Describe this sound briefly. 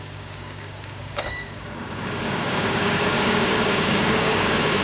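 A metal spatula scrapes a few times on a cast-iron griddle.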